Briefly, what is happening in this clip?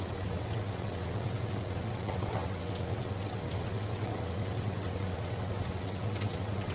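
Ground beef sizzling steadily in a skillet.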